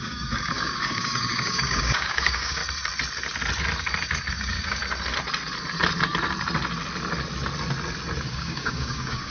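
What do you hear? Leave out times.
Battery-powered Trackmaster Boco toy engine running on plastic track: a faint, steady small-motor whir with light wheel and gear rattle, working normally.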